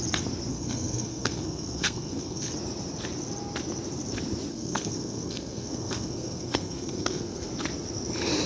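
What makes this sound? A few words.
footsteps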